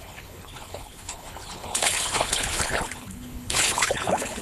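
River water splashing and sloshing as a person wades through it, chest-deep, with two louder rushes of splashing, the first about two seconds in and the second about three and a half seconds in.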